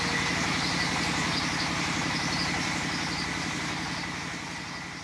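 Sawmill's large vertical band saw running steadily as a log is fed to it, a fast low pulsing under a thin high whine. The sound fades out over the last two seconds.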